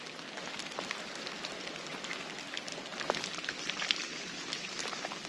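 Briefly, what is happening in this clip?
Steady rain falling, an even hiss dotted with scattered sharp ticks of drops hitting.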